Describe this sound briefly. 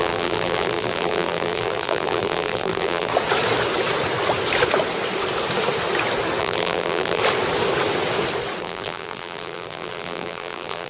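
Sea water sloshing and splashing against a sea kayak's hull, with scattered short splashes and wind on the microphone.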